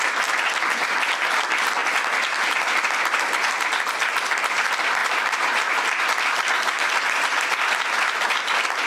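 A standing audience applauding steadily, sustained clapping from many hands with no break.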